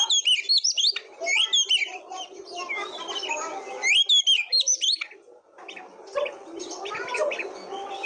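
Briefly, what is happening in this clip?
Oriental magpie-robin (kacer) singing.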